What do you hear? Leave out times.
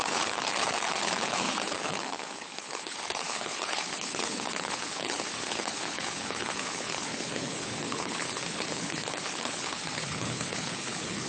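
Heavy rain pouring onto standing water and grass, with storm runoff streaming across the ground.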